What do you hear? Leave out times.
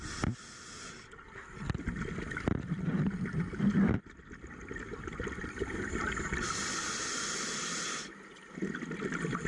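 A scuba diver breathing through a regulator underwater: a short hiss at each inhale.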